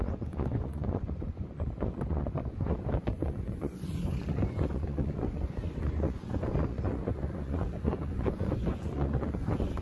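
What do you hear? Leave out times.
Heavy wind buffeting the microphone of a camera on a moving vehicle.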